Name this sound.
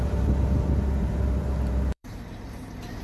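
boat engine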